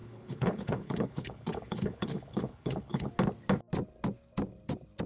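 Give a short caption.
Two pestles pounding in heavy stone mortars, crushing black peppercorns.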